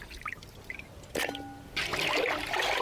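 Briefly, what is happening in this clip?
Water trickling and splashing back into an aluminium pot as handfuls of raw chicken are squeezed out after washing.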